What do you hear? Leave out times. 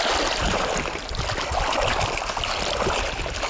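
A hooked largemouth bass splashing at the surface as it is reeled in on a baitcasting reel, with irregular knocks and rustles throughout.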